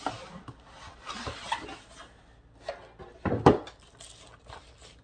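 Cardboard scraping and rustling as a boxed figure is slid out of a cardboard mailing box, in faint scattered strokes, with one sharp, louder knock about three and a half seconds in.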